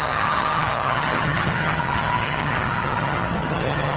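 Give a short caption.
A basketball being dribbled and bounced on a hardwood court during play, a run of sharp knocks echoing in a large hall. Short high squeaks of sneakers on the floor come now and then, over the chatter of spectators.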